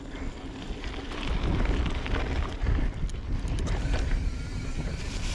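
YT Izzo trail mountain bike ridden fast over a dirt trail: a rumble of tyres and suspension over the ground, with scattered rattles and clicks from the bike, loudest in the middle stretch. Wind buffets the microphone throughout.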